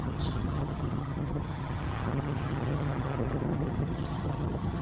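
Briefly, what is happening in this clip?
Steady road and wind rumble from a car driving along a highway, with a low engine hum underneath. Brief higher sounds of passing traffic come through now and then.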